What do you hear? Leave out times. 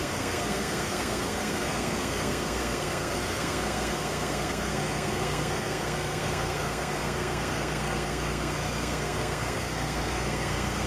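Ship's engine room during a main-engine air blow: the large slow-speed marine diesel is turned over on compressed air, giving a steady loud hiss of air over the hum of running machinery. The noise holds level.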